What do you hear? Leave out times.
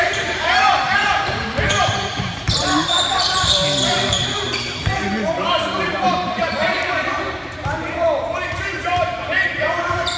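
Basketball game in a gym hall: the ball bouncing on the hardwood court amid voices from players and crowd.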